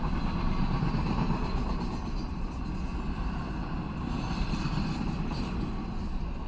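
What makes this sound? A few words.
freight train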